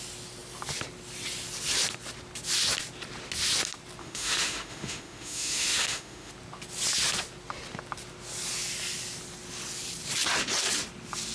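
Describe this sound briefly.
Quick, irregular scratching and swishing strokes on a wooden floor as a cat-teaser toy is dragged and flicked about, some strokes short and some drawn out, over a faint steady hum.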